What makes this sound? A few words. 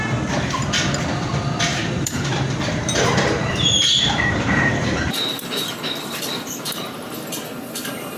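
roller bearing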